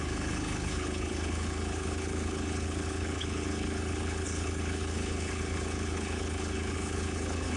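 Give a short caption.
An engine running steadily, a low, even drone that does not change.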